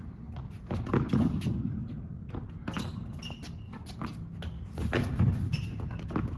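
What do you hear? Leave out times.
Tennis rally on an indoor hard court.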